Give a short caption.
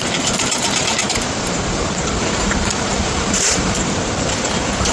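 Metallic clanks and clinks from a hydraulic shop engine crane being worked with an outboard powerhead hanging from its chain.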